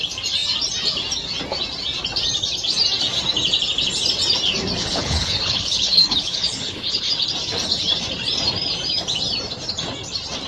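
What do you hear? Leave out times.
A mixed flock of captive finches, zebra finches and parrotfinches among them, chirping and calling continuously over one another in many short, high notes.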